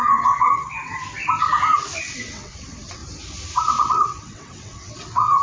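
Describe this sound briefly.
Zebra dove (perkutut) cooing.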